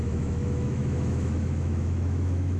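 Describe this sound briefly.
MWM 6.12 TCE six-cylinder turbodiesel of a VW 17.230 EOD bus running under way, a loud steady low drone whose pitch rises and falls a little as the bus pulls, heard from inside the bus. Three short faint high hisses come through at spaced intervals.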